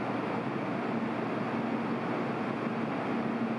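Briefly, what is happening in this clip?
Steady noise of an 800 series Shinkansen train standing at a station platform, with a low hum that comes and goes.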